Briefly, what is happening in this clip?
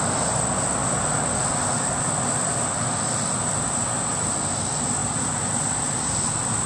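Crickets chirring in one steady, unbroken high-pitched tone.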